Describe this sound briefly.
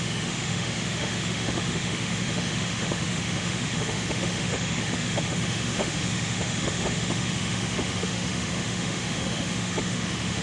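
Caterpillar C13 ACERT six-cylinder diesel of a NABI 40-SFW transit bus running steadily.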